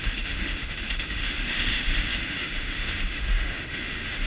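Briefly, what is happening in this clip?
Skiing downhill: wind buffeting a head-mounted microphone.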